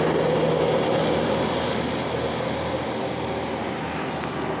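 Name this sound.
semi truck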